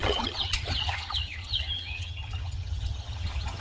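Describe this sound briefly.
Shallow river water splashing as a fish is released by hand.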